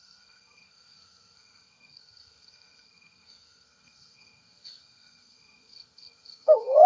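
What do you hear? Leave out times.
Spotted dove cooing.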